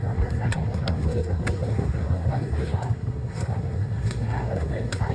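Busy market din: many people talking at once over a steady low engine rumble. Short sharp clicks of a heavy knife striking the fish and the wooden chopping block come at irregular intervals.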